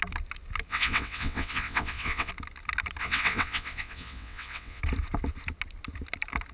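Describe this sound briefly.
Mountain bike rolling fast down a dirt and stony trail: tyres crunching over gravel and the bike rattling, with frequent sharp clicks and knocks. A low rumble of wind on the microphone runs underneath.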